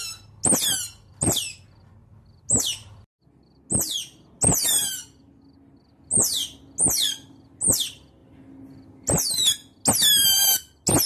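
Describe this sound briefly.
Otters calling.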